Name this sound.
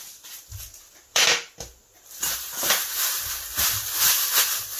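dried seaweed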